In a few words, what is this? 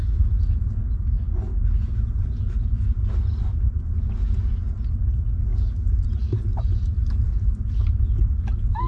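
puppy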